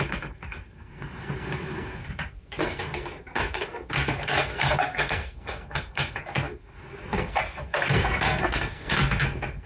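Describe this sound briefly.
Plastic clicks and clatters in irregular clusters as Playmobil toy train carriages are handled and set onto plastic track.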